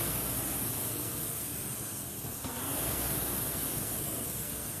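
Concept2 indoor rowing machine's air-resistance fan flywheel whirring, surging with each drive stroke about every three seconds at a low rate of 20 strokes a minute.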